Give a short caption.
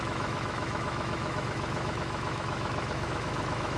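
Miniature model tractor running steadily as it pulls a loaded trolley, a continuous engine-like drone with a fine rapid pulse.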